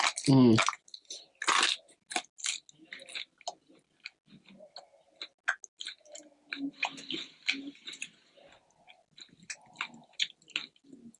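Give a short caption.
Close-up eating sounds of crispy Popeyes fried chicken.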